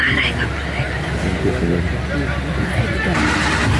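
A vehicle engine running with a steady low hum under hushed, murmured voices. About three seconds in, a broader hissing noise comes in, as if the vehicle starts to move.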